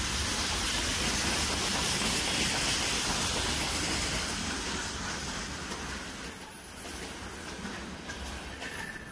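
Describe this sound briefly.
Freight train wagons rolling past: a steady loud rumble of steel wheels on the rails, with clattering over the rail joints.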